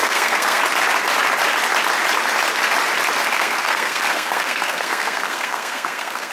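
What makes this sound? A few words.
audience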